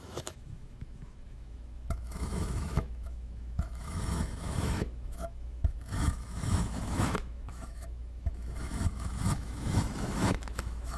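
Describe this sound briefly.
A knife slicing through kinetic sand, giving a run of gritty, rasping cuts.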